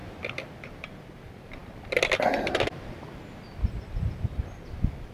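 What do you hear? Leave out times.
Handling noise from a nylon fish weigh sack and hanging scale being readied to weigh a fish.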